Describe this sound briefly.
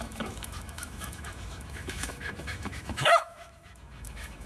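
Dogs panting as they play with balls.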